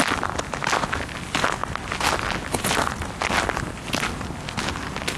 Sound effects > Human sounds and actions
Walking on gravel. Recorded with a Zoom H1essential